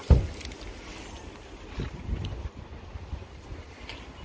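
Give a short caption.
Wind buffeting the microphone.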